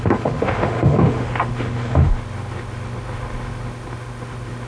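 A quick run of sharp knocks and bangs lasting about two seconds, the last and deepest thump a little after two seconds in, then only the steady low hum of an old optical film soundtrack.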